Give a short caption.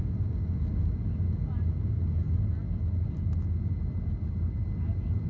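Boeing 737 jet engines heard from inside the passenger cabin as the airliner taxis onto the runway and begins its takeoff roll.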